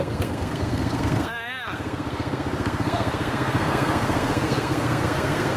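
Small motorbike engine running steadily close by, with a rapid, even low pulse. A short wavering tone breaks in about a second in.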